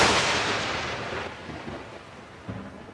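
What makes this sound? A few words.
boom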